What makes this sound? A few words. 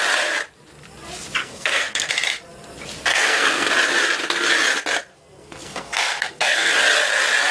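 packing tape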